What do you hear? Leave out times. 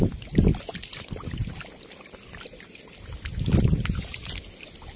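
Catfish thrashing and splashing in shallow muddy water: irregular surges of sloshing and slapping.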